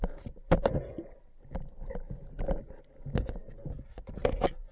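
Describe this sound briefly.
Water churning and sloshing around a speargun-mounted camera as it breaks the surface and goes under, with many sharp knocks and clicks against the camera housing.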